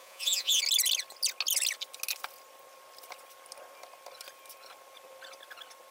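Rustling and light scraping as hands handle plastic containers and gloves at a work table, a busy stretch of about two seconds with a few sharp ticks, then only faint small clicks.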